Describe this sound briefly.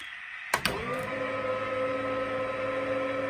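Electric motor of an N gauge model railway's train lift.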